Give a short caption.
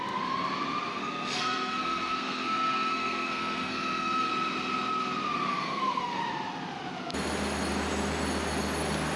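High electric whine from an SNCF 'nez cassé' electric locomotive of the BB 7200/BB 22200 family.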